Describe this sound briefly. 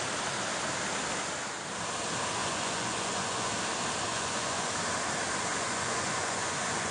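Waterfall spilling over rock ledges into a pool.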